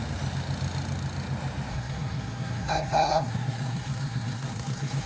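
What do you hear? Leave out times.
Steady low engine drone.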